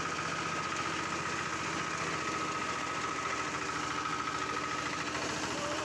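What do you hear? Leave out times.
Walk-behind petrol-engine reaper running steadily at constant speed while its cutter bar mows through standing wheat.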